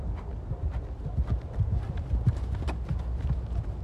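Hoofbeats of a ridden horse on a sand arena surface, irregular soft knocks over a low steady rumble.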